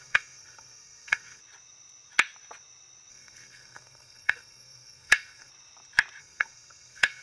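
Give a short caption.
Large kitchen knife chopping on a wooden cutting board.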